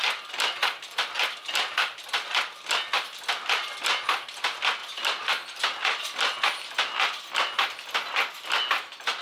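Power loom with a dobby machine weaving at full speed: a steady, rapid rhythm of sharp clacks as each weft is picked across and beaten up.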